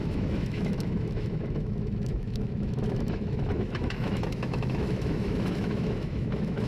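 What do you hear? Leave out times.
Mine-train roller coaster running along its steel track at speed, heard from a camera riding on the train: a loud, steady rumble with scattered sharp clicks.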